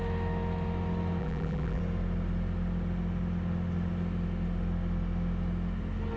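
Engine of a construction machine running steadily at constant speed, with a low drone and a steady whine above it.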